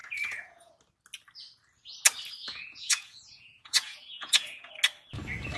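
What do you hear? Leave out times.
Birds chirping, with sharp clicks and scrapes of fingers mixing rice on steel plates.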